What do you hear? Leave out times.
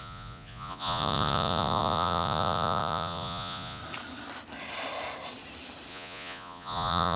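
A man snoring in his sleep.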